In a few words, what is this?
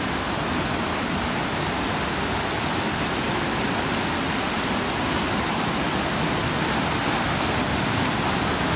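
rushing water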